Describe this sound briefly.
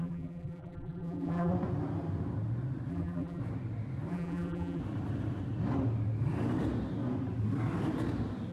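Supercar engines revved again and again, the pitch climbing and dropping with each blip, with a few short lulls between runs.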